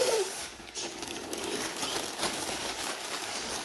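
Newspaper being crumpled and scrunched into balls by hand: a continuous crackling rustle with a few sharper crinkles.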